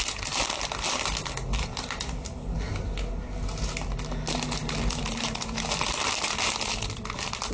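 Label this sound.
plastic bag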